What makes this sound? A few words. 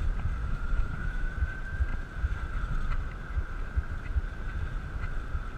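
wind noise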